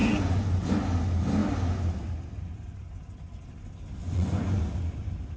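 A 502 cubic-inch big-block V8 heard from inside the car's cabin. It starts up and is blipped three times in quick revs, settles toward idle, then is revved once more near the end, the tachometer needle following it.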